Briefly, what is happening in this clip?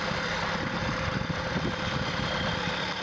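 Stock 1978 JCPenney Pinto moped's small Kromag two-stroke engine idling steadily.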